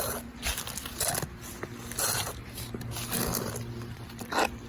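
Footsteps of platform stiletto heels on a concrete sidewalk, about one step a second, each a short sharp strike, over a steady low hum.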